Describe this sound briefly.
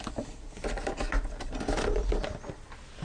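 Plastic shrink wrap being torn and crinkled off a trading card box, and foil card packs being handled and stacked, in irregular bursts of crinkling with short pauses between.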